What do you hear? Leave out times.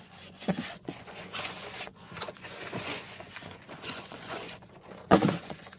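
Cardboard boxes being handled: a long inner box lifted and slid against a larger shipping box.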